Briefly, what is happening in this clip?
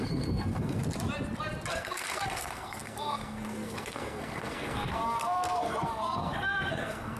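Dek hockey play: short sharp clacks of sticks and the ball on the plastic court and boards, with spectators' voices chattering.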